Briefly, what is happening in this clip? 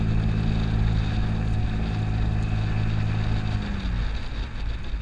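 Toyota FJ Cruiser's 4.0-litre V6 engine driving over soft sand dunes.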